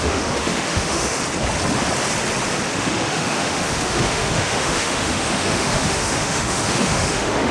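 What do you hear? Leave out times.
Rushing whitewater of a river in high spate, heard up close from a kayak running the rapids, with wind noise on the microphone.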